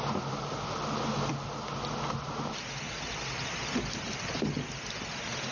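A boat engine running steadily under a loud, continuous rushing noise, with a few faint knocks partway through.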